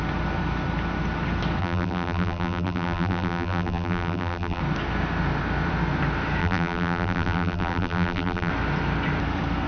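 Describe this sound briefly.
Steady machine-like hum with a few faint clicks, likely a fork touching a dish.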